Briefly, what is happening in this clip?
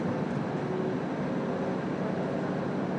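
KiHa 350 diesel railcar running under power as it pulls away from a station: a steady engine and rail rumble, slowly getting louder.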